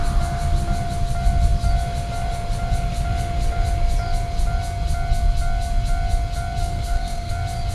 Zhonghua Rd., Hualien City - Train traveling through
In large trees, Traffic Sound, Cicadas sound, Train traveling through